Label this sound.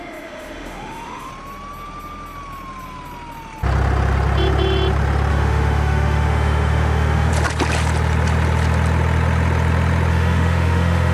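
truck engine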